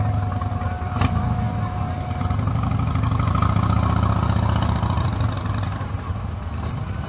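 A procession of cruiser and touring motorcycles riding past at low speed, their engines running with a deep, low rumble that grows louder in the middle as the nearest bikes pass.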